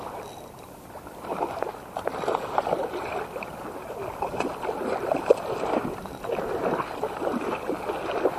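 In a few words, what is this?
fish splashing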